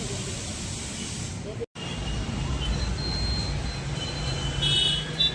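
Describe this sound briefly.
Compressed air hissing through an air-hose chuck into a car tyre being inflated, with vehicle engines running in the background.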